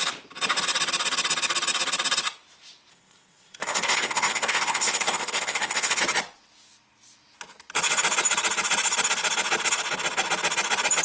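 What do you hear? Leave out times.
File strokes across the steel teeth of an old Japanese maebiki (whaleback) rip saw, sharpening it: a harsh metallic scraping in runs of quick strokes broken by short pauses.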